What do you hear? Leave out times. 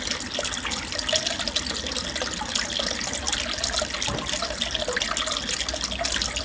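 Aquarium water trickling and splashing steadily, with a low hum coming and going underneath.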